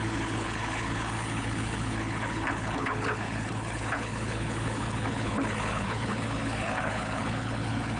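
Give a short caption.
JCB 210S Series II backhoe loader's four-cylinder Perkins diesel running steadily while the backhoe digs, with a few faint knocks at times.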